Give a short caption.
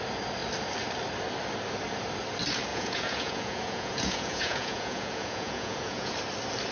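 Bosch bagless canister vacuum cleaner running steadily while its bare suction tube picks Lego bricks off a laminate floor.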